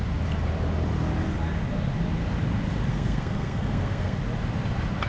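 Low, steady rumble of a motor vehicle's engine running close by, over general street traffic noise.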